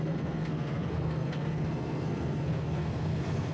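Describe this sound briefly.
Metra bilevel commuter train running past at close range: steady wheel-on-rail noise with a low locomotive drone.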